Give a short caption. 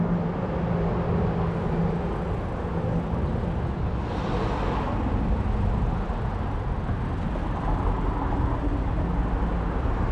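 City street traffic heard from a moving bicycle: a steady rumble of cars and road noise.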